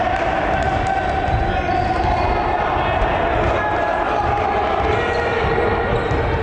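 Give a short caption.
Game sound in a gym: a basketball bouncing on the hardwood floor among players' and spectators' voices, echoing in the large hall.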